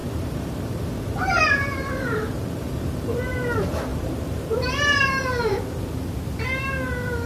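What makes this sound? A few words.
cat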